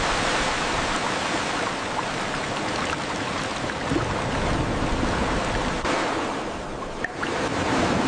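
Seawater pouring and splashing off a rack of oysters as it is lifted out of the sea, a steady rush of water. The rush eases about two-thirds through, and a few drips fall near the end.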